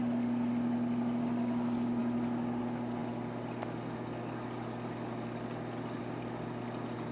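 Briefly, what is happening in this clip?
Aquarium pump running: a steady electrical hum with water pouring and trickling over it, and a few faint clicks.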